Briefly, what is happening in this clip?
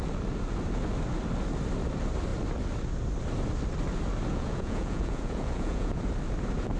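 Steady wind rumble on the microphone of a camera in a moving car, heaviest in the low end, with road noise beneath it.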